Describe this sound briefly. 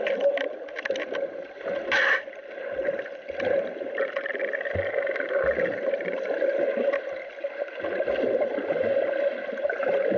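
Muffled underwater sound picked up by an action camera held under the sea: a steady hum with gurgling and bubbling water.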